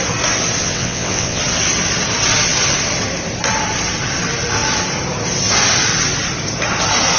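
Metal scraper spreading cement slurry across ceramic floor tiles: a series of hissing scrapes, each a second or two long, worked over the drilled holes to fill the hollow spots beneath the tiles. There is a sharp tap about three seconds in.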